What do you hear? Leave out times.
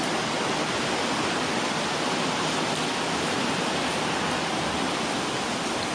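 Steady, even hiss of rain falling in a misty drizzle.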